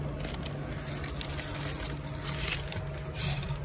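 Clear plastic wrapping crinkling and rustling in short, scattered rustles as it is pulled back by hand, over a steady low hum.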